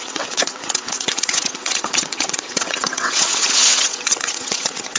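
Handling noise from the camera being moved and clothing rustling: dense crinkly rustling with many sharp clicks and crackles, and a smoother rustle about three and a half seconds in.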